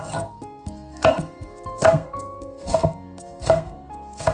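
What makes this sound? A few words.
knife chopping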